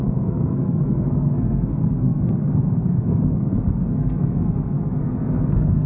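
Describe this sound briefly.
Car driving at a steady speed through a road tunnel, heard from inside the cabin: a steady low rumble of engine and tyre noise.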